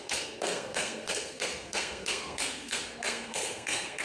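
Hands clapping in a steady rhythm, about three claps a second.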